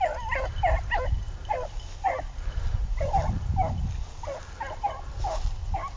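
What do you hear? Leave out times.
A pack of rabbit hounds giving tongue in quick, repeated chop-mouth yelps as they run a rabbit's track.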